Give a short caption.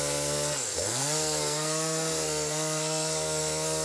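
Husqvarna two-stroke chainsaw running at full throttle, cutting through a log.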